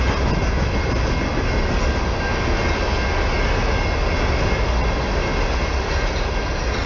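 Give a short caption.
A freight train of empty steel ore hopper cars rolling past at close range.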